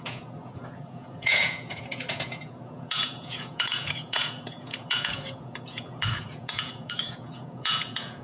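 Metal spoon scraping and clinking against a plate as spices are scraped off it into a bowl of raw chicken. There is one ringing clink about one and a half seconds in, then a run of quick, irregular clinks and scrapes, several a second.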